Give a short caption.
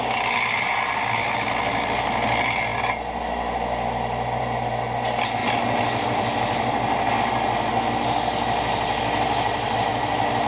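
Belt grinder running with a piece of steel from an old scythe blade held against the belt, giving a steady motor hum under a grinding hiss.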